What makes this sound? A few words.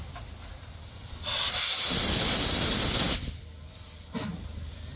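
steam locomotive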